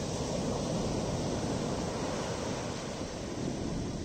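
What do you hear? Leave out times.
Sea surf breaking and washing up a sandy beach: a steady rushing noise that swells and eases, with two quieter lulls between the louder sets of waves.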